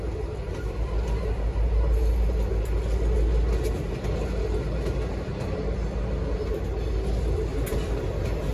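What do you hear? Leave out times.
Locomotive-hauled V/Line passenger carriages rolling past close by as the train departs.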